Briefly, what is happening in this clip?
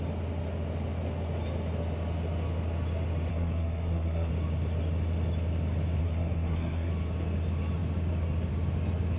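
Komatsu bulldozer's diesel engine running steadily under load while pushing sand.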